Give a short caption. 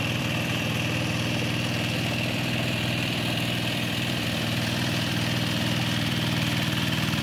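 Kubota K700 walk-behind power tiller's single-cylinder diesel engine running steadily as it rotavates a flooded paddy field.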